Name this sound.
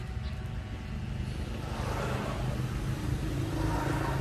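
vehicle engine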